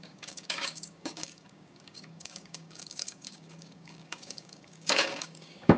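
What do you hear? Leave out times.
Pliers gripping and tearing spot-welded nickel strips off cylindrical 18650 lithium-ion cells: irregular sharp metallic clinks, snaps and scrapes, with the cells knocking against each other and the table.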